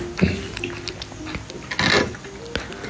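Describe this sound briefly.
A few short, faint eating and drinking sounds.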